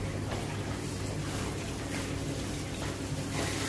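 Tap water running steadily into a sink basin while hands are rubbed and rinsed under the stream.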